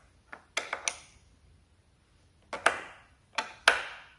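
17 mm spanner clinking against the metal high-pressure injector pipe unions on a diesel engine as they are nipped up: irregular sharp metallic clinks in small clusters, each ringing briefly, the loudest near the end.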